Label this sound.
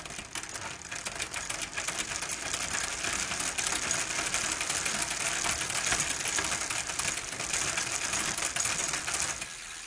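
mechanical clatter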